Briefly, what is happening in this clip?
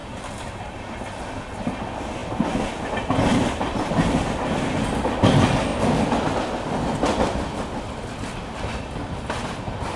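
Indian Railways sleeper-class coach running at speed: a steady rumble with its wheels clicking over rail joints.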